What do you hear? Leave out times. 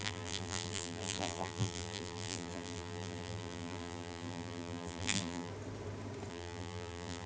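Small foil-lined Lotte Xylitol gum wrapper being folded and creased between fingers: irregular light crinkles and crackles, with a few sharper snaps, over a faint steady hum.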